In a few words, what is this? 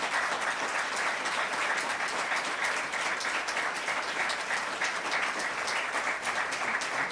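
applause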